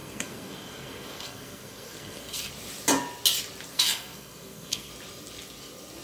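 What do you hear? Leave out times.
Metal ladle stirring greens in a wok of water, knocking against the wok and a stainless steel bowl.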